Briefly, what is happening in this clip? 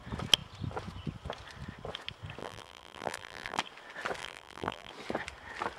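Footsteps on a rocky, gravelly trail: irregular scuffs and crunches of several people walking.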